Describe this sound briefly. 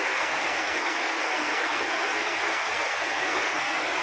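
A small stream of water cascading over rocks, a steady, even rush and splash.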